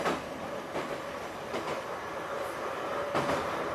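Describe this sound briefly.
Soviet-built Ezh-series metro train running at speed, heard from inside a car by the door: a steady whine under wheel and track noise.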